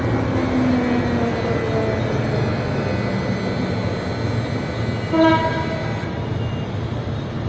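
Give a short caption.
Queensland Rail electric multiple-unit trains (an SMU and an NGR) arriving.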